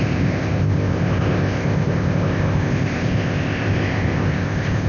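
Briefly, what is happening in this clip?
Continuous traffic of motorcycles and scooters, with a few cars, crossing the railway tracks, their engines running at low speed in a steady, dense rumble.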